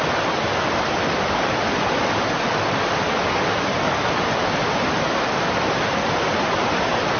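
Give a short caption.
Steady rush of flowing river water over a shallow, rocky riffle. It is a constant, even noise with no changes.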